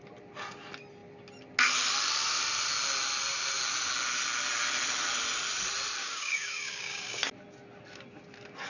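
Sliding compound miter saw starting abruptly and cutting through a thick wooden plank. It runs loud for about six seconds, then stops sharply. A few light clicks come before it.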